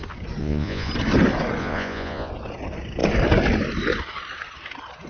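2017 Liv Pique 3 mountain bike ridden along dirt singletrack: tyre noise and the bike rattling and knocking over bumps, with wind rumbling on the microphone. The noise swells about a second in and again about three seconds in.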